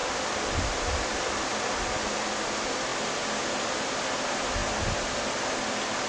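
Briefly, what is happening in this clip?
Steady, loud hiss throughout, with a few dull low bumps from the hand-held camera being moved.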